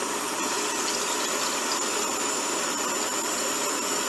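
Water pouring steadily from a plastic bottle into an empty backpacking cook pot, over the steady hiss of a small propane-butane canister stove burning with an open flame.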